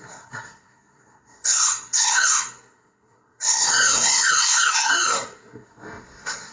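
A rubber squeaky dog toy squeaking as a French bulldog puppy chews it. There are two short squeaks about one and a half seconds in, then a fast run of squeaks lasting nearly two seconds.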